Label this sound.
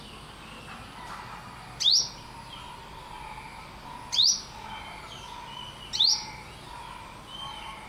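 sunbird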